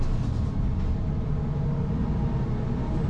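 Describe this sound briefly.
City bus running, heard from on board: a steady rumble of engine and road noise.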